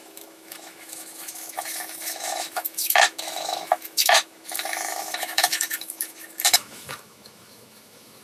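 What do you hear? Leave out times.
Thin sapele wood pieces being handled, slid and set down on a wooden workbench: scattered light knocks, taps and rubbing, over a faint steady hum.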